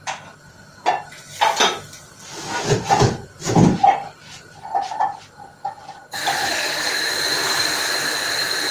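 A few knocks and clatters of kitchenware, then a kitchen sink tap runs steadily for about three seconds and is turned off just before the end.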